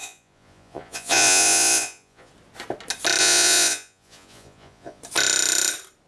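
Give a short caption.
Pneumatic rivet gun with a back-rivet set hammering solid aluminium rivets against a back-riveting plate, setting stiffeners onto an aircraft elevator skin.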